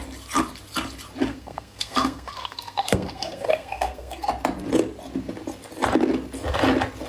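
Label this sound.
ice chewing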